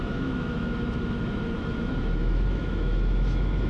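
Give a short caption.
Inside a moving city vehicle: steady running rumble with a thin, steady high whine.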